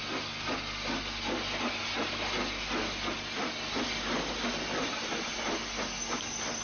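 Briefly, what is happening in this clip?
NCC 2-6-0 Mogul steam locomotive getting a train under way.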